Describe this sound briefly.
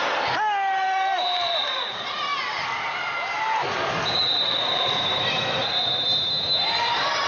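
Indoor volleyball match in a large echoing gym: a steady din of voices calling out, volleyball hits and bounces on the court, and several short high-pitched squeals.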